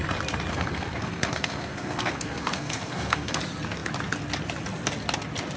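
A pack of road cyclists setting off from a mass start: a run of many sharp, irregular clicks as cycling shoes clip into pedals and bikes roll off, over voices in the crowd.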